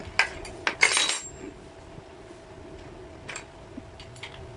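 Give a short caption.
Small steel wrench and router collet nut clicking and clinking as a bit is locked into a palm router's collet: scattered light clicks.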